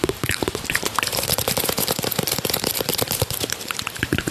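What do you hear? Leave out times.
Close-miked ASMR hand sounds: fingers scratching, rubbing and tapping on and around a microphone and on a small wooden object, a dense crackle of quick small clicks.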